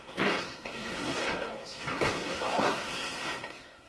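Knocks and scrapes as a new Frigidaire stainless-steel dishwasher is handled and turned around on its cardboard packaging. A sharp knock about half a second in is the loudest, followed by several smaller bumps.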